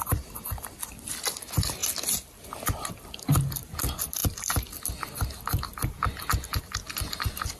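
Kitchen knife tip cutting around an octopus's beak on a plastic cutting board: a run of small irregular clicks and wet cracks, coming more often from about three and a half seconds in.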